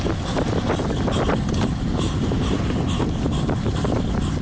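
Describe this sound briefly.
Wind rushing over a bike-mounted action camera's microphone with tyre rumble on asphalt, riding a road bike at about 20 km/h, with scattered light knocks.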